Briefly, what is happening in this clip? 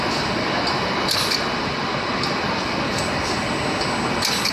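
Biscuit-sandwiching machine on a production line running with a steady mechanical noise.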